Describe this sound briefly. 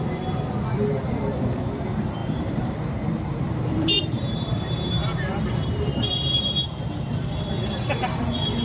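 Busy city-street ambience: steady traffic noise with people talking, and several short vehicle-horn toots.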